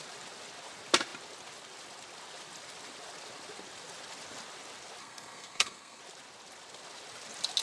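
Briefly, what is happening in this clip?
Axe splitting firewood logs.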